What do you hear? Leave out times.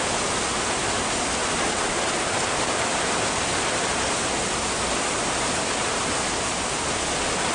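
Heavy rain pouring steadily on trees and foliage, with strong wind in the trees; the noise swells a few times as gusts come through.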